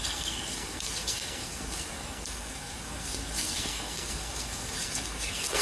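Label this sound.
rustling vegetation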